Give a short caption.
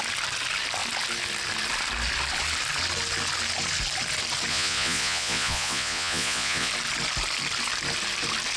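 Hot oil sizzling steadily in a cast iron skillet as a whole chicken fries in it.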